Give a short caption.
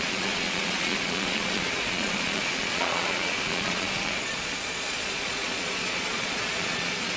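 Sawmill machinery running with a steady hiss and hum, with a few short knocks spread through it.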